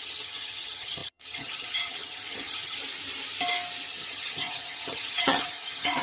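Sliced onions sizzling in hot oil in a large aluminium pot while being sautéed, stirred with a perforated steel ladle that scrapes and clinks against the pot several times with a short metallic ring.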